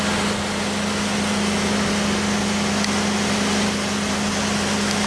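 Cummins N14-G2 six-cylinder diesel engine of a 350 kW standby generator set running steadily at its governed 1800 rpm, a constant deep drone with a strong hum. The sound cuts off abruptly near the end.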